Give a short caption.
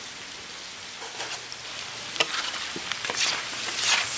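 Pork offal frying on a large flat steel griddle: a steady sizzle, with a metal scraper repeatedly scraping and clacking against the griddle as the pile is stirred.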